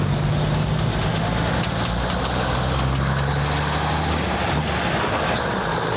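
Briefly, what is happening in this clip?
Heavy diesel engine of a Kenworth W900A truck pulling past, loud through its tall exhaust stacks.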